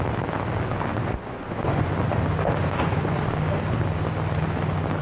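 Crackle and hiss of a worn early-1930s film soundtrack, with a few soft knocks near the start and a single sharp click about one and a half seconds in, then a steady low hum.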